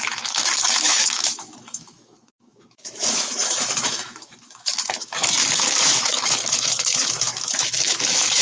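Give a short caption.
Small plastic bags of resin diamond-painting drills rattling and crinkling as they are handled, in irregular bursts.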